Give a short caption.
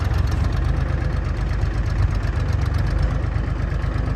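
Engine of a Mastermind self-propelled spray machine idling, a steady, deep even running sound.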